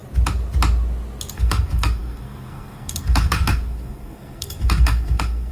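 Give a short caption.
Typing on a computer keyboard: irregular runs of key clicks, each with a dull thump of the keys bottoming out.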